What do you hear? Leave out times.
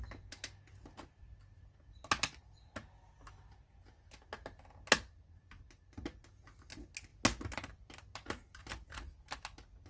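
Irregular plastic clicks, snaps and taps as a Ford F350 Super Duty fuse box's clips are released and its layers prised apart.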